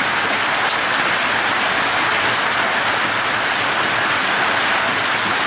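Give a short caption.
Hail and heavy rain falling together in a dense, steady patter, without letup.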